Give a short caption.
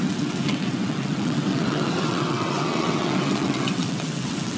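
Steady low roar of a restaurant gas wok burner and kitchen exhaust, with scattered clinks of a metal ladle and strainer against the wok.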